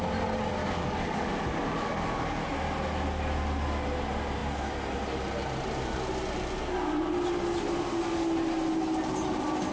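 Onboard running sound of a JR 209-1000 series electric train in motor car MoHa 209-1001. The running gear rumbles, and the whine of its early, unrenewed Mitsubishi GTO-VVVF inverter and traction motors slides down in pitch as the train slows.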